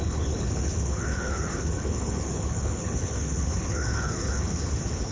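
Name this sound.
bird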